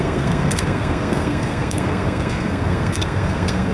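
Chewing a mouthful of breaded spicy chicken sandwich: a few short, soft crunches about once a second over a steady low rumble.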